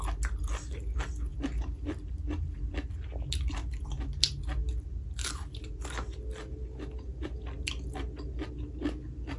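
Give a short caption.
Close-up chewing and crunching of crisp vegetables, with many small crunches.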